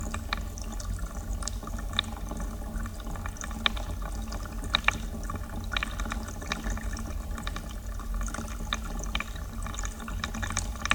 fallen branch of a tree in a spreinghead as heard through contact microphones